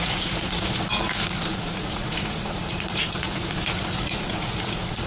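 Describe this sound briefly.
Urad dal vadai deep-frying in hot peanut oil in a kadai.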